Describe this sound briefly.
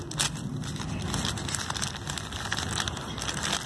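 A small parts bag crinkling and rustling as it is handled and opened.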